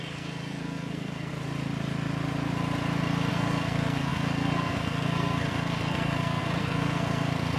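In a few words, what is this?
tractor engine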